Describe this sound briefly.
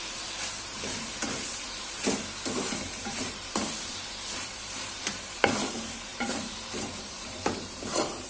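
Wooden spatula stirring grated bottle gourd and sugar in an aluminium kadhai, scraping and knocking against the pan at irregular intervals, over a steady sizzle of frying in ghee.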